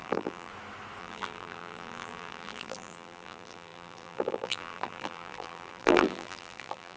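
Spinning reel being cranked as a small fish is brought in and swung aboard: light mechanical whirring and scattered clicks over outdoor ambience, with a brief loud burst about six seconds in.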